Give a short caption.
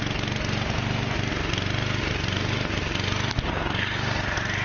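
Petrol snowblower engine running steadily.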